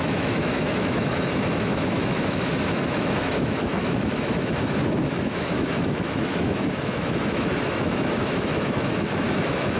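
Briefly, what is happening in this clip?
KTM 790 Adventure parallel-twin motorcycle riding at road speed, its engine mixed with steady wind rush on the camera microphone.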